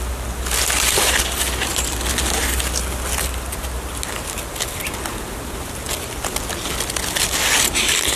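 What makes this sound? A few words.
leaves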